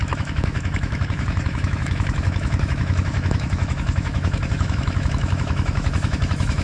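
A small engine running steadily at an even idle-like pace, with a fast, regular pulsing and a strong low hum.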